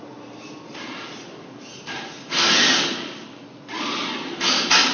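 Tamiya TB02D RC drift car's tyres scrubbing and sliding on a polished marble floor in several hissing bursts, the loudest about two and a half seconds in and a run of them in the last second and a half.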